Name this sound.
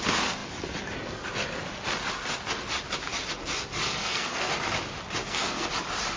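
rubbing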